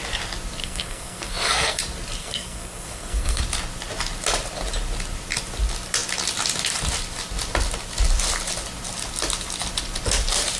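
Hands handling and opening sealed trading card boxes: faint, scattered crinkles and tearing of the packaging, cardboard rubbing, and small clicks.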